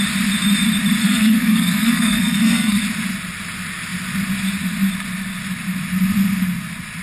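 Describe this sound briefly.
Wind rushing over an action camera's microphone during a ski descent, with the hiss of skis running on snow.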